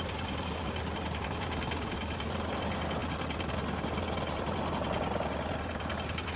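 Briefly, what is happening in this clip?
Large Caterpillar crawler bulldozer working under load.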